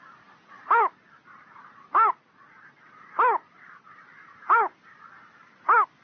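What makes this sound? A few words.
heron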